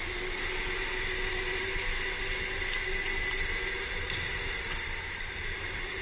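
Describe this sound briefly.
Electric go-kart motor whining while the kart drives, with a low rumble underneath.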